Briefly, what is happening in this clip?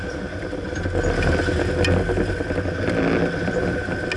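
Car driving along a city street, heard from inside the cabin.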